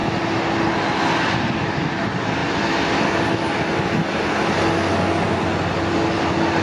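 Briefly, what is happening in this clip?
Bombardier CRJ900's General Electric CF34 jet engines running at taxi power: a steady rushing noise with a hum.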